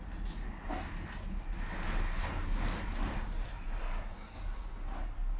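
Docklands Light Railway train running along the track, heard from inside the car. There is a steady low rumble throughout, and a louder hiss of wheel and rail noise swells in the middle. A few short clicks come near the start and near the end.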